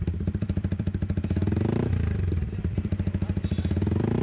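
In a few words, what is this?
motorcycle exhaust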